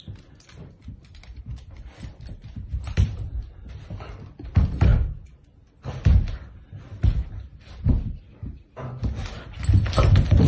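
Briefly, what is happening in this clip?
Dogs playing on a wooden floor.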